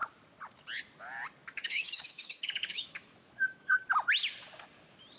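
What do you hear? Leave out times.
Birds of paradise calling: runs of loud, harsh squawks and quick downward-sweeping notes, repeated several at a time with short pauses between runs.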